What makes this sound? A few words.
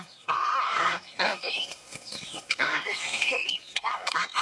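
poultry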